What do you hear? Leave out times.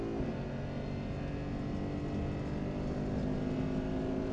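Lexus IS F's 5.0-litre 2UR-GSE V8 with a Borla cat-back exhaust, heard from inside the cabin.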